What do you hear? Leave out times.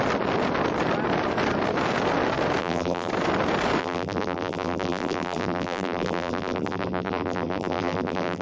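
Wind rushing steadily over the microphone while riding in the back of a moving truck, with the truck's road noise underneath.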